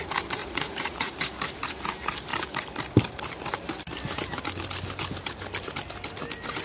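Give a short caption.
Wire whisk beating eggs and sugar in an enamel bowl: a fast, continuous run of scraping clicks.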